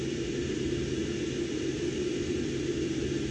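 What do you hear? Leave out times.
Steady low mechanical hum with constant tones, from the snowmelt system's gas boilers and circulator pumps running while the system is tested.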